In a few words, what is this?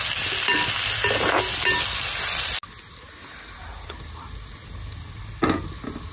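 frying pan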